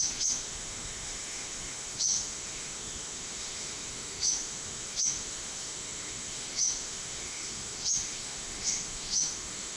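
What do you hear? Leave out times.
Outdoor forest ambience: a steady high-pitched insect drone.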